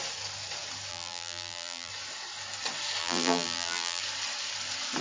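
Oil sizzling with a steady hiss in an aluminium pot as masala-coated murrel fish pieces are laid onto fried onions and curry leaves. Two brief soft knocks come about 3 and 5 seconds in.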